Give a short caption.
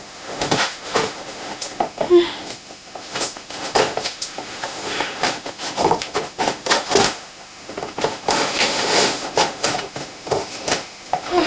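Cardboard box being handled and opened by hand: irregular taps, knocks and scraping rustles of cardboard.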